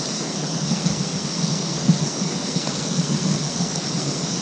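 Steady outdoor ambience on a boat: a low, fluttering rumble with a constant high-pitched drone above it.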